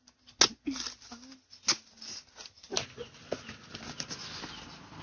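A small axe chopping into a rotting palm trunk: three sharp strikes about a second apart. A steadier, noisy outdoor background follows in the second half.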